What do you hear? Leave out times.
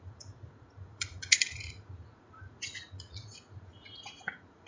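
Clicks and clinks of a stroller's plastic and metal frame parts being handled and fitted together: a scattering of short sharp taps.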